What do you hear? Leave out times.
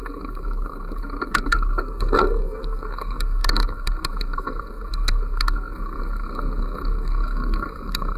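Moving along a dirt forest path with the camera.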